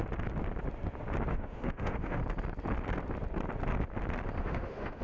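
Strong wind buffeting a microphone held outside a moving passenger train, over the running noise of the train.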